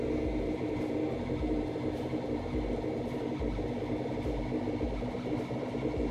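Ultimaker 2 3D printer's stepper motor running with a steady whine of several stacked tones, driving the build plate up toward the nozzle during bed levelling.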